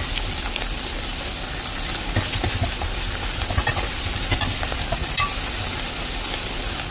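Chicken pieces sizzling gently in hot oil in a stainless steel kadai as they fry to golden. A steel spatula stirs them and clinks against the pan a few times, sharpest about five seconds in.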